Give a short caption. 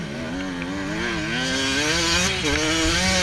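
Yamaha YZ125 two-stroke dirt bike engine revving as the bike pulls away and accelerates, its pitch climbing and dropping repeatedly with throttle and gear changes.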